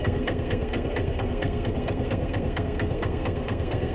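Sabb 10 hp single-cylinder marine diesel idling slowly and evenly, with a regular knock about five times a second.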